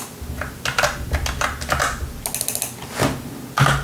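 Computer keyboard keys clicking faintly in scattered keystrokes, with a quick run of several about two and a half seconds in.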